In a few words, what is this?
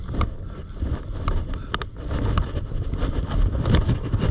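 wind noise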